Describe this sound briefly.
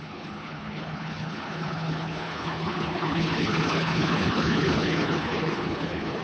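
A motor vehicle passing on the street.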